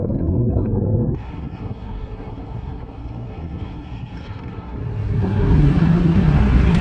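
Honda dual-sport motorcycle being ridden, heard from the bike's own camera: the engine running under wind rushing over the microphone, in a few abrupt cuts between clips. From about four and a half seconds in it grows louder, with the engine hum stronger and the rush of water as the bike splashes through a shallow creek crossing.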